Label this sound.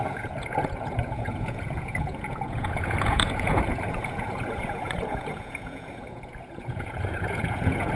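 diver bubbles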